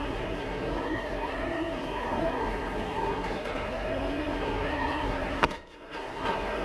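Steady hum of running heavy machinery, heard from inside a cab, with faint steady whining tones over it. About five seconds in there is a sharp click, and the sound dips for half a second before the hum returns.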